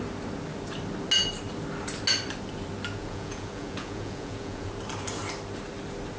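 Metal spoon and chopsticks clinking against ceramic bowls and dishes during a meal: two sharp clinks about a second apart, with a few lighter ticks, over a faint steady hum.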